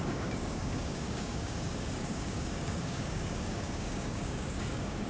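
Hot air balloon's propane burner firing in one long, steady blast.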